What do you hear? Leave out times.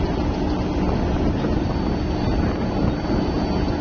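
Diesel railway crane's engine running steadily under load while it holds wheelsets on its cables: a continuous low-pitched drone.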